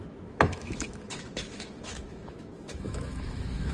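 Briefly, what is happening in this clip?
A car's exterior door handle pulled and the door opened.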